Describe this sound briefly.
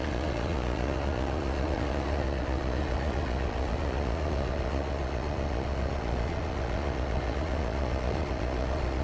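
Caltrain diesel locomotive idling at close range while standing at the platform: a steady low engine rumble that holds even.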